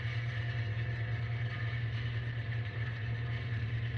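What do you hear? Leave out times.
Electric guitar laid flat and played through a chain of effects pedals, giving a loud, steady low drone with a noisy, rattling layer on top that barely changes.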